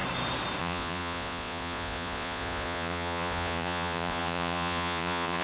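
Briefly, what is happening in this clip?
Xaircraft X650 quadcopter in flight: its motors and propellers hum with a steady high whine, the pitch wavering as the motors speed up and slow down.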